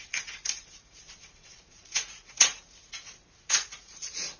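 Handling noise: hands picking up and working a piece of foam sealing strip, giving about six short, sharp clicks and rustles at uneven intervals.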